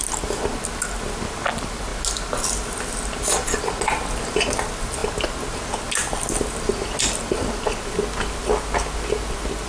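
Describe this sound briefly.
Close-up biting and chewing of crispy soy-garlic fried chicken: sharp crunches at irregular intervals over steady chewing.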